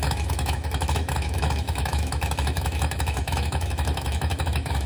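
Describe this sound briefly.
Drag race car's engine idling loud with a choppy, pulsing rumble.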